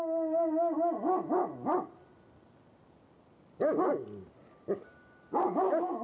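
Shiloh Shepherd howling with her head raised: one long held call that falls slightly in pitch, breaking into wavering yelps. A short second bout comes about four seconds in, and a third starts near the end.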